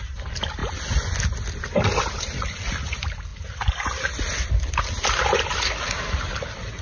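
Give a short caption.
Hands digging and squelching in wet mud, with irregular wet slaps and small splashes as the mud is scooped and pressed, over a steady low rumble.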